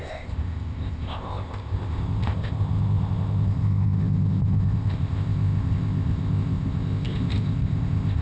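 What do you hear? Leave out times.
Dive boat's engine running under way.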